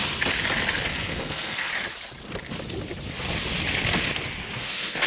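Steady wind rushing over the microphone on an open boat on the water, with an uneven low buffeting underneath.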